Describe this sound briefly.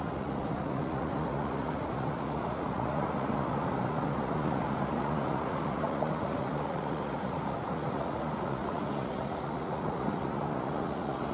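Jet airliner engines running at taxi power: a steady rumble with a faint whine.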